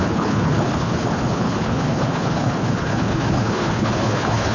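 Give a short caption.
Steady rushing noise of road traffic and churning water, with the low hum of a passing river cruise boat's engine underneath.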